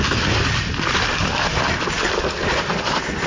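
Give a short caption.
Mountain bike riding noise on a wet, muddy trail: a steady rumble of wind and tyre noise with scattered rattles and knocks.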